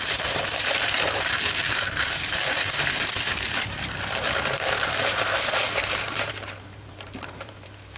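Paper and a plastic laminating sheet crinkling and rustling as they are handled and fed into a laminator, stopping about six and a half seconds in.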